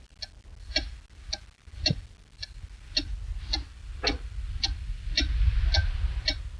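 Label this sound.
cuckoo clock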